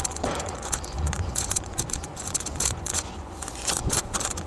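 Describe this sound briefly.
Shoes stepping and scuffing on artificial turf, a dense run of small crackles and clicks.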